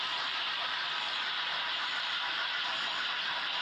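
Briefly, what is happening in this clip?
Märklin model trains running on the layout's track: a steady, even whirring hiss that holds at one level throughout.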